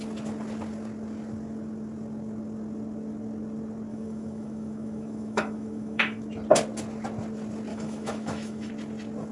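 A snooker cue striking the cue ball: one sharp click about six and a half seconds in, with a few fainter ball knocks after it, over a steady low hum.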